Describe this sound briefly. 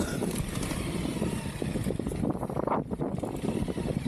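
Honda CRF300L motorcycle engine running under way, its pitch rising and falling a few times with the throttle, under a heavy steady rumble of wind on the microphone.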